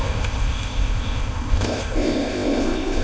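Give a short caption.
Enduro dirt bike engine revving up and down under load as it is ridden along a dirt track, with wind rush on the microphone.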